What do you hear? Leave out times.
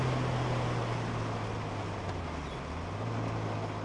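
Datsun 510's 1.6-litre four-cylinder engine heard from inside the car under hard acceleration on track.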